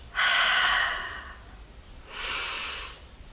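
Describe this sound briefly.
A woman taking slow, deep calming breaths in and out, paced to tracing up and down her fingers.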